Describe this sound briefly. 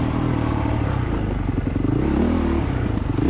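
Dirt bike engine being ridden hard.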